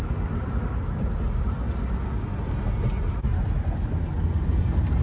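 Car driving at highway speed, heard from inside the cabin: a steady low rumble of road and wind noise.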